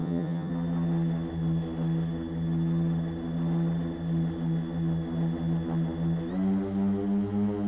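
Quadcopter's four Multistar 2212 920kv brushless motors spinning 10x4.5 props, heard through a camera mounted on the frame. It is a loud, steady buzzing hum with a high whine and a wavering beat between the motors. About six and a half seconds in, the motors speed up and the pitch steps higher.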